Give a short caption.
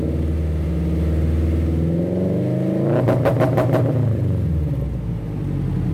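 Subaru BRZ's flat-four engine, breathing through catless unequal-length headers and a 2.75-inch downpipe into a resonated 3-inch single-exit catback, being revved from idle.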